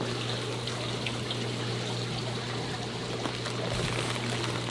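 Steady trickle of running water from the store's aquarium systems, over a constant low pump hum, with a few light crinkles of plastic fish bags being handled.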